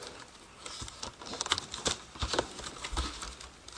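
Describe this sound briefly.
Cardboard webcam box being handled and pried open: irregular crackles, scrapes and clicks of cardboard flaps and the plastic packaging inside.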